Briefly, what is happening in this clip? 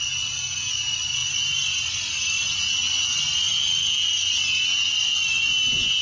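Draganflyer X-Pro quad-rotor electric RC helicopter's motors and rotors whining steadily in flight, with a high whine that wavers in pitch as the throttle shifts.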